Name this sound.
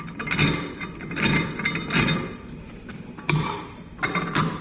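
wheel balancer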